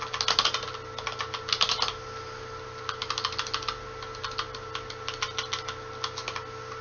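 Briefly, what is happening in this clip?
Typing on a computer keyboard.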